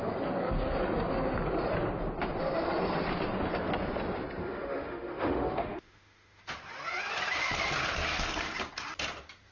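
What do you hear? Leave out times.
Battery-powered RC monster truck's electric drive motor and gears whining as it drives. The pitch rises each time it speeds up, with a few knocks from the wheels.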